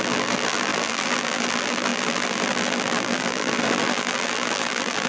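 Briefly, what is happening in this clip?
Homemade rail draisine running along the track: a loud, steady mechanical drone of the moving vehicle on the rails.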